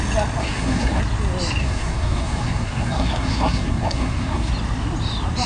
Saint-Martin-de-Ré, France - Bicycles on Ré island
Lot and lot and lot of bicycles running on the touristic path between Saint-Martin-de-Ré and Loix villages.
20 May 2018